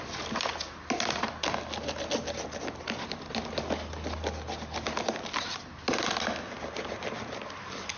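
Metal hand roller worked over foil-faced sound-deadening mat stuck to a plastic door panel, the foil crinkling and clicking irregularly. Two louder knocks, about half a second in and about five and a half seconds in.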